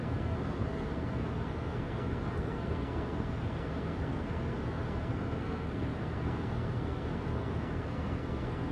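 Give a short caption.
Steady running hum of a 1998 Lexus GS300, heard from inside the cabin.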